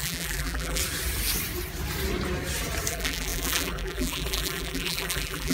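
Brushes and markers on long sticks scraping and swishing across a large paper sheet laid on the floor, a steady scratchy hiss of overlapping, irregular strokes.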